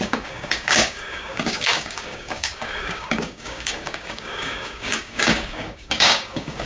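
Corrugated cardboard box being torn open by hand: a string of short, irregularly spaced ripping tears, the loudest about half a second in and again near the end.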